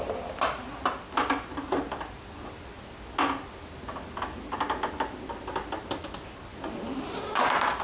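Toy BB-8 droid rolling on a wooden floor: irregular clicks and knocks, with a louder clatter about seven and a half seconds in.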